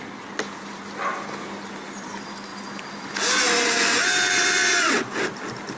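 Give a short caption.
Electric drill whirring in bursts.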